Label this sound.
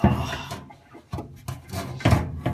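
dryer panels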